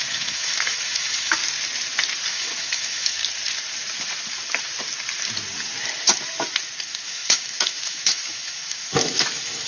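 Straw-cut potatoes sizzling as they fry in vegetable oil in a frying pan, a steady hiss with scattered sharp clicks and pops, most of them between about five and a half and nine and a half seconds in.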